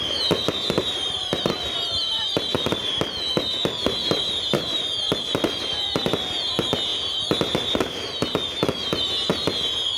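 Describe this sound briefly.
A fireworks display going off without a break: a rapid barrage of bangs and crackling pops, over a constant shrill whistling from many whistling comets wavering and falling in pitch as they rise.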